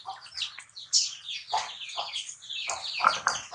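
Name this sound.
monkey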